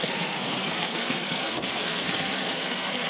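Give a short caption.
Band sawmill running steadily: a constant loud hiss of machinery with a steady high-pitched whine over it.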